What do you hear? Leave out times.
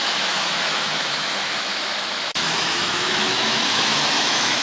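City buses' diesel engines running as they turn and pass along the street, over steady road-traffic noise.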